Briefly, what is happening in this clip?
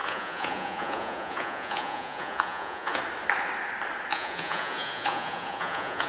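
Table tennis rally.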